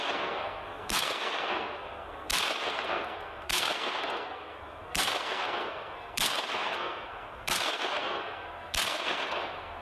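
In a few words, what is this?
rifle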